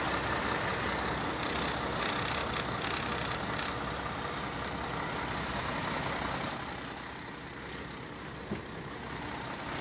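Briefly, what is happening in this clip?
MAN 19.403 truck's 400 hp diesel engine idling steadily, with a low, even pulse.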